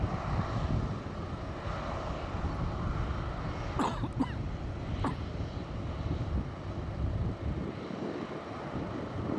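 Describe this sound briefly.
Four CFM56-5C turbofan engines of an Airbus A340-300 running at low taxi thrust, a steady jet rush that swells and eases as the airliner taxis.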